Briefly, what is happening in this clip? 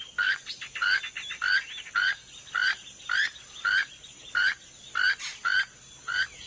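Keel-billed toucan calling.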